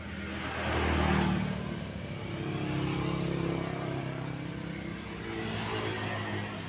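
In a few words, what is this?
traffic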